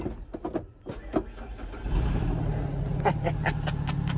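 Ford F-150 pickup being started with the column shift lever jiggled: a few irregular clicks and clunks, then the engine catches about two seconds in and settles into a steady idle. The shifter had to be worked for it to start, which the owner puts down to a misaligned shift column or the neutral safety switch.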